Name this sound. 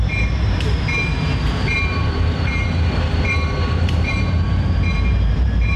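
diesel locomotive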